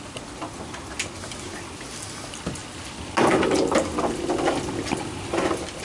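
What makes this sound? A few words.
cookie impact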